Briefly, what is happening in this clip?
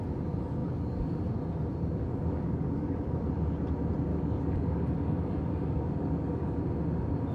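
Steady jet airliner cabin noise in flight: an even low rush of engines and airflow with a faint steady hum, heard from inside the cabin at a window seat.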